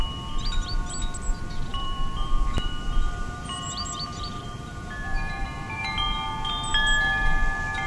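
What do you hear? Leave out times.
Wind chimes struck by the wind, ringing in many overlapping, long-held tones that keep changing as new strikes come in, over a low rumble underneath.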